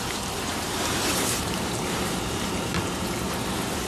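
Soft-bristle brush scrubbing a bleach solution onto a stucco wall, a steady hiss, with one sharp click about three seconds in.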